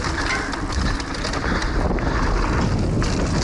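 Haibike Nduro e-mountain bike rolling fast down a leaf-covered dirt trail: wind buffeting the mounted camera's microphone over a steady rumble from the tyres, with frequent small clicks and rattles from the bike.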